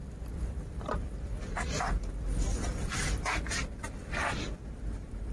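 Several faint, brief scratchy rustles, about a second apart, over quiet background.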